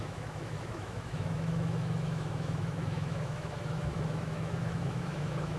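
Boat motor running steadily, its low hum getting a little louder about a second in.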